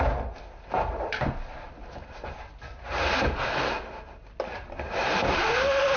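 Manual 100-inch 16:9 pull-down projector screen being drawn out of its case: a few clicks as the pull handle is worked, then, about four and a half seconds in, the fabric unrolls with a long rustling slide and a short rising-and-falling whine from the spring roller.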